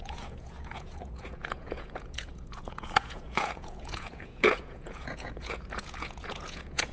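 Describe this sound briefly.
Close-miked chewing and biting of McDonald's fast food, mostly French fries.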